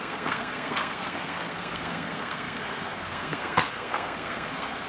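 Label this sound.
stream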